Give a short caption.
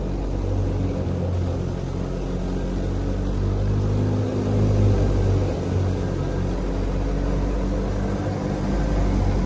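Engine-driven wheat thresher running, a steady loud engine drone whose pitch drifts up and down slightly.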